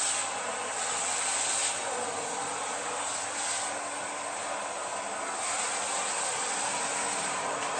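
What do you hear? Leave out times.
Canister vacuum cleaner running steadily, its motor hum under the rushing hiss of suction through a long extension wand.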